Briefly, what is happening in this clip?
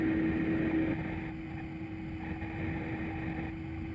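Cabin noise of a Boeing 737-800 climbing after takeoff, heard at a window seat beside the wing: the steady rushing noise of its CFM56 jet engines and airflow, with a steady hum.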